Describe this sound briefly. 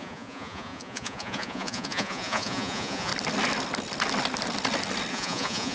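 Bicycle ridden along a dirt forest trail: tyres rolling over earth and stones, with a steady clatter of the bike rattling over bumps.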